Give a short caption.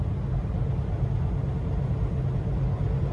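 Steady low engine and road rumble heard inside a semi-truck's cab while it cruises along a highway.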